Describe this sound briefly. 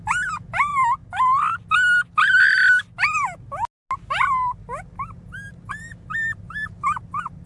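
Very young pinscher puppy crying.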